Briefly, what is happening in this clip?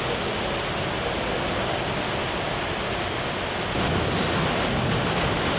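Heavy rain pouring, with water rushing over a flooded street.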